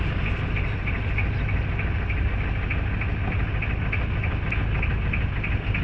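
Houseboat engine running steadily under way, a low drone with a light regular ticking about three times a second, over water washing along the hull.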